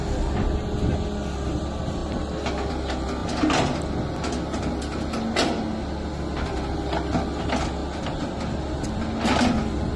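Caterpillar 320C hydraulic excavator working, its diesel engine running with a steady low drone and hum. Three sharp knocks stand out, about three and a half, five and a half and nine and a half seconds in.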